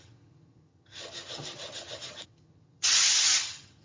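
Hand sanding oak with a sanding block: quick back-and-forth rubbing strokes for about a second and a half. About two and a half seconds in comes a short, loud hiss, the loudest sound, lasting under a second.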